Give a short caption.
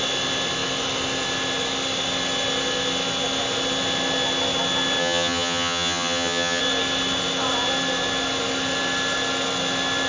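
Kitamura Mycenter 3XiF CNC vertical machining center running: a steady hum with several high whining tones and a faint regular pulsing underneath, as its table traverses along the X axis.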